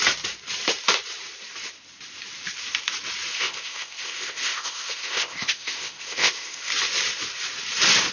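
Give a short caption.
Plastic packaging crinkling and rustling in irregular handfuls as a framed print is unwrapped.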